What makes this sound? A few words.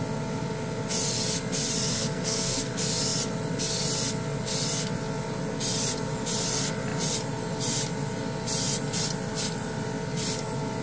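airbrush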